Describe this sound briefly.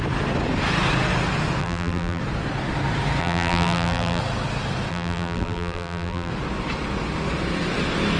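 Road traffic close by: vehicle engines running with a steady hum over road noise.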